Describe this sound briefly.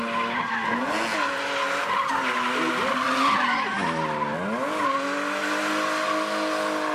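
Drifting car's engine revving up and down while its rear tyres spin and squeal.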